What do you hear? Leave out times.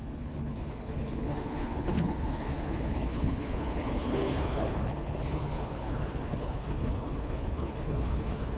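Steady low rumble of road traffic and wind on the microphone while riding along a street, with short faint tones from passing vehicles.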